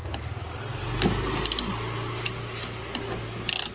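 Ratchet wrench with a 10 mm socket on an extension, clicking in short irregular bursts as it backs off a side-mirror mounting nut, over a low steady hum.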